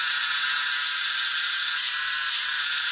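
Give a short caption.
Wood lathe running with a walnut vase blank spinning against the roller wheels of a steady rest: a steady machine whine with scattered sharp clicks.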